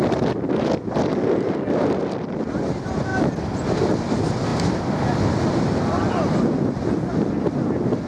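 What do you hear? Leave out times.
Wind buffeting the camera microphone in uneven gusts, with distant voices of players and spectators underneath.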